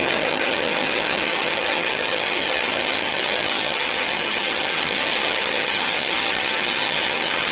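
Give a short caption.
Ninja countertop blender switched on and running steadily at high speed, pureeing peeled lemons into liquid.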